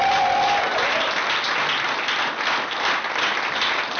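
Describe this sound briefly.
Audience applauding, a dense clatter of many hands.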